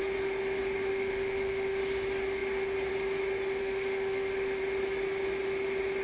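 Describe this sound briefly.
Friction screw press for forging running under test.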